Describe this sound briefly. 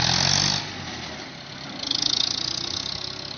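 Massey Ferguson 178 4wd tractor's Perkins four-cylinder diesel running as the tractor is driven slowly.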